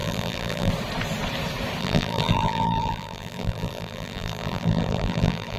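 Wind buffeting the microphone at the open door of a moving passenger train, over the train's running noise as it gathers speed. A short high tone sounds about two and a half seconds in.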